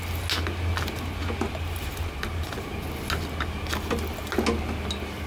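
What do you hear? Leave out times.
Hand-tapping a set-screw hole in a pulley with a bar tap wrench: scattered sharp metallic clicks and clinks as the tap cuts and the wrench is turned and re-gripped.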